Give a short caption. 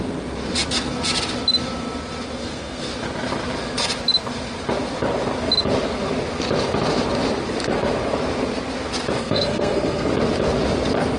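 Distant fireworks: scattered sharp pops and crackles.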